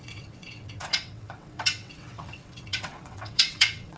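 Topping of nuts, chocolate chips and coconut being picked from a ceramic plate by hand and scattered over cake batter: light, irregular clicks and rustles of fingers and pieces against the plate, with a few sharper clicks near the end.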